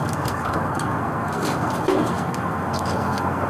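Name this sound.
wood fire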